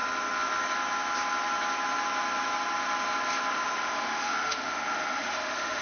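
LeBlond 16-inch toolmakers lathe running, its geared drive giving a steady whine of several tones over a mechanical hum. A single click about four and a half seconds in.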